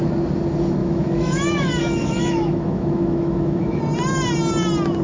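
Airbus A321 cabin during taxi: the engines' steady drone with a constant hum tone. Over it, a baby cries three times, each cry a wail about a second long that rises and falls in pitch.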